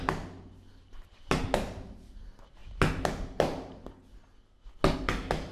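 Padded Le Buckle boxing gloves punching a concrete wall in one-two combinations: four pairs of dull thuds, the two hits of each pair about a quarter second apart and the pairs about a second and a half apart, with a short echo in a small room.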